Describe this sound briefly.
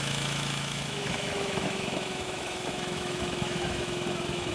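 Electric air blower running steadily, pumping air through a hose to inflate a water walking ball, with a low hum and a steady whine over it.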